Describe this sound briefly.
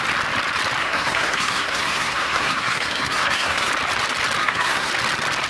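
Steady rushing hiss of wind and road noise on a scooter moving at speed, even throughout, with no distinct engine note.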